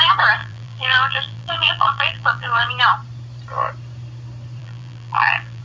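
A person talking over a telephone line in short phrases with pauses, over a steady low hum.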